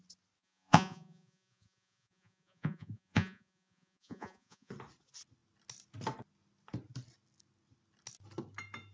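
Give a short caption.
Kitchen handling sounds: scattered thunks and knocks of cupboard doors and dishes.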